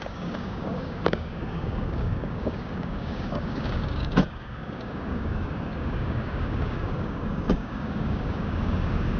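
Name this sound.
traffic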